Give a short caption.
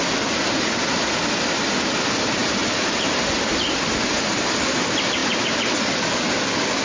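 Tall waterfall plunging into a rock pool.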